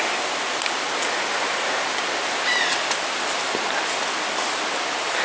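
Steady outdoor background hiss, with a short bird chirp near the start and another brief, falling chirp about two and a half seconds in, plus a few faint clicks.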